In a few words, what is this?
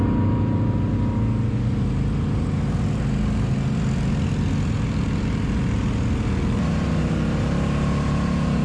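ATV engine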